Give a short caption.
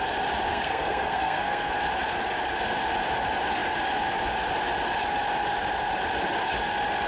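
GEC G315BZ traction motors of a British Rail Class 317 electric multiple unit whining at a steady pitch with the train at speed, heard from inside the carriage over the rumble of the wheels on the rails.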